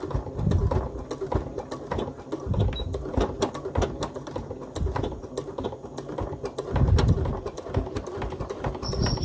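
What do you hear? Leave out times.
Elna Excellence 720 Pro sewing machine stitching a seam through layered cotton, a fast, even run of needle strokes over the motor's hum.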